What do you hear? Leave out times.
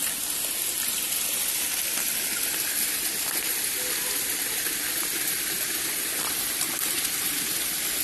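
Steady hiss of a small forest stream running over rocks.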